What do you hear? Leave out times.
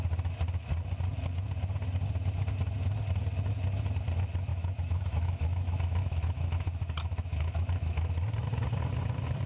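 Super Pro dragster's engine running at low speed with a steady, deep note as the car rolls along.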